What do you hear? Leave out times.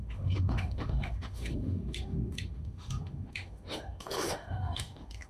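A person chewing a mouthful of rice and chicken, wet and close to the microphone, with many short, sharp mouth clicks.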